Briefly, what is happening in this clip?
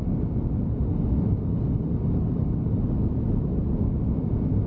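Airbus A330neo's Rolls-Royce Trent 7000 engines at takeoff thrust, heard inside the cabin over the wing: a loud, steady rumble through the takeoff roll and on into the climb after liftoff.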